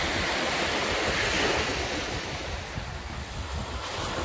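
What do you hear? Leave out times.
Sea waves breaking and washing up a beach, with wind buffeting the microphone.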